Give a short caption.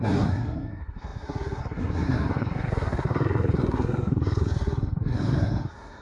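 Adventure motorcycle engine running at low revs, rising and falling with the throttle over rough off-road ground.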